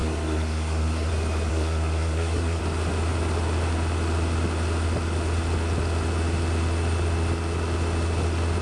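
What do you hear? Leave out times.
BMW K1100LT motorcycle's inline four-cylinder engine running steadily on the move, a constant low drone with no marked revving or gear changes.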